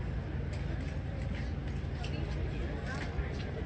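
Indistinct voices of passers-by talking, no words clear, over a steady low rumble, with a few faint clicks.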